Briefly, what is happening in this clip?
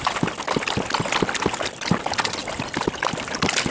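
Kayak paddle dipping and dripping water in quick, continuous splashes and trickles, in sped-up playback.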